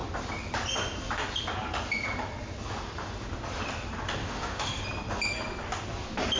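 Table tennis balls striking paddles and tables in several rallies at once: a steady, irregular run of sharp clicks, many with a short high ping.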